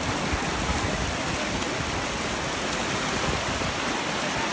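Small waves breaking and shallow surf washing over the beach: a steady, even hiss.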